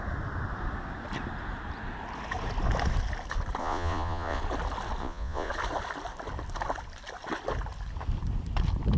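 Hooked bass thrashing and splashing at the water's surface while it is reeled in against the bank, in quick irregular splashes for several seconds, with wind rumbling on the microphone.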